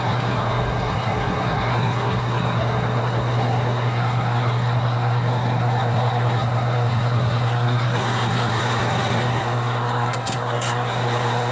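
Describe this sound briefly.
Fire truck's Detroit Diesel engine idling steadily.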